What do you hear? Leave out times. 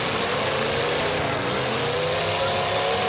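Several demolition derby cars' engines revving hard under a loud, dense racket.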